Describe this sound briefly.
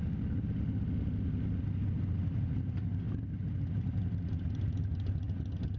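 Harley-Davidson V-twin motorcycle engine running steadily under way, heard from the rider's position.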